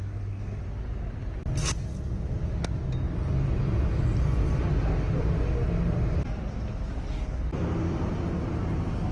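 City street traffic noise, a steady low rumble of passing vehicles, with two sharp clicks about two and three seconds in.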